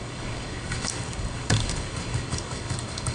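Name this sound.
tap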